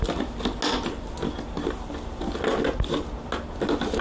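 A few sharp clicks and knocks of a hard plastic food container being handled, its clip-on lid being worked loose.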